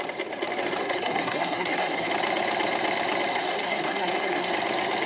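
Toyota FSG325 sewing machine with a walking foot fitted, stitching through fabric. It runs steadily with a fast, even rhythm of needle strokes.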